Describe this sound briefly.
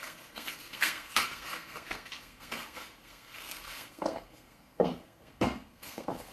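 Paper-and-plastic packaging of a pantyhose pack rustling and crinkling as it is opened.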